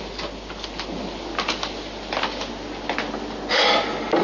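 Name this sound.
door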